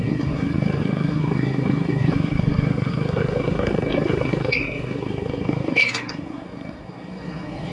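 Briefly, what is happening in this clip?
Walk-behind lawn mower engine running steadily, its level rising and falling.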